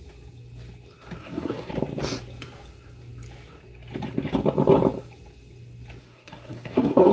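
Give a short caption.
Coffee maker brewing.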